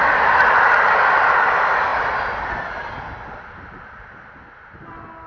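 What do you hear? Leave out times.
Electric passenger train of long coaches passing on the line.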